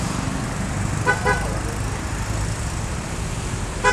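Steady road-traffic rumble from passing vehicles, with a vehicle horn giving two short toots about a second in and two more near the end.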